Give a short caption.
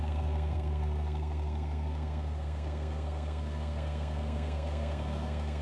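Arrow A54 natural gas engine running steadily and unloaded during its warm-up, at about 1500 rpm.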